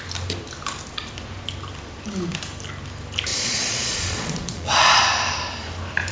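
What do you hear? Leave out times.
Raw spicy crab being eaten by hand: crab shells cracking and being pulled apart, with wet chewing and sucking clicks.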